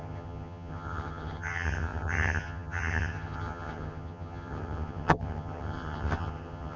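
A crow cawing three times in quick succession, harsh and hoarse. Then two sharp clicks about a second apart, the loudest sounds.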